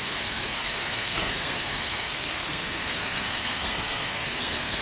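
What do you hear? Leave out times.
Inalsa Micro WD10 wet and dry vacuum cleaner running, its motor starting up with a steady hum.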